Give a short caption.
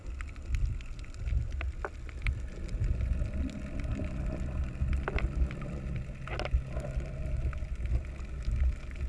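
Muffled underwater sound picked up by an action camera in its waterproof housing: a low rumble of water moving around the case.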